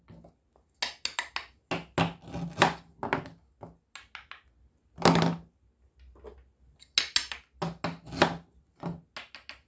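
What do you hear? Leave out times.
Wooden toy knife and toy food knocking on a small wooden cutting board, with pieces of plastic play food and cookware being handled and set down: an uneven string of taps, clacks and thunks.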